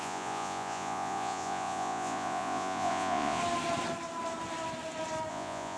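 Fire engine siren winding slowly down in pitch on one long steady fall, with the noise of the approaching rig and traffic underneath that swells around the middle.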